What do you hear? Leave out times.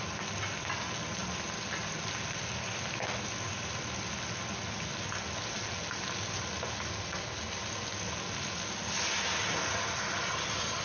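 Pork, squash and chayote sizzling in a pot on a gas burner, a steady hiss with scattered sharp pops.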